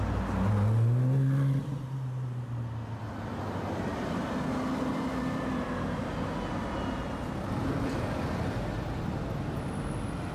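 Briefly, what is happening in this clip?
Engines running in slow, dense city traffic.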